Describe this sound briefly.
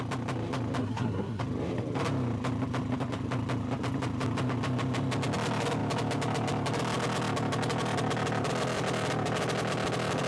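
Drag-racing underbone motorcycle engines running loud and steady.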